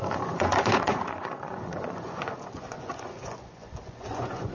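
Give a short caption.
Irregular handling noises from someone working at a plastic barrel target box on gravel: scattered clicks and knocks, rustling, and gravel crunching underfoot and under the knees.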